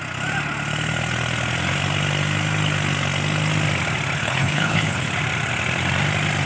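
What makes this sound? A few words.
tractor engine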